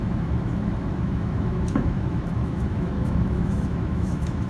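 Low steady room hum with one light click about two seconds in and a few faint ticks after, from wooden craft-stick frames being handled.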